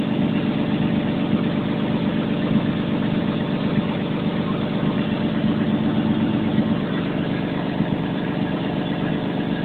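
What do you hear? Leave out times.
Volvo 360 excavator's diesel engine running steadily at idle, an even hum with no change in speed.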